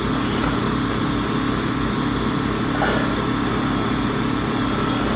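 A steady low hum with no other sound of note, and a faint tick about two and a half seconds in.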